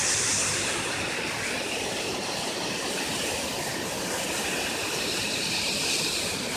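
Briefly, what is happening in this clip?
River in white-water torrent rushing through a narrow stone-walled channel, a loud, steady roar of churning water.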